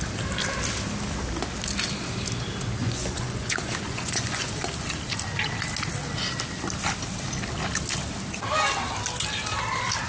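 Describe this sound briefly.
People eating rice and curry by hand from steel plates: scattered small clicks and scrapes of fingers and food on the metal plates.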